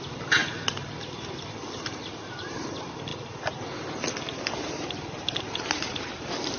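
Outdoor ambience: a steady hiss with scattered short clicks and rustles and a few brief high chirps, with one sharper click about half a second in.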